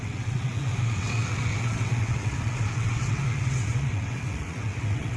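Steady low background rumble with a few faint short ticks near the end.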